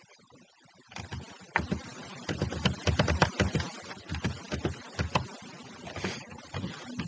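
Computer keyboard being typed on: a quick, uneven run of keystrokes starting about half a second in.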